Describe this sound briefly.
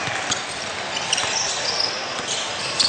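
A basketball bouncing on a gym court during a game, among scattered short knocks and high squeaks over steady court noise.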